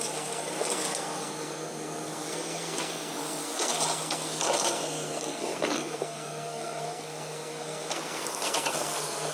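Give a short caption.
Kobelco hydraulic excavator working: a steady engine hum with short rising and falling hydraulic whines, broken by irregular clusters of clanks and knocks as the bucket digs dirt and loads it into a dump truck.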